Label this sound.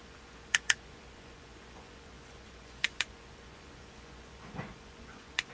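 touchscreen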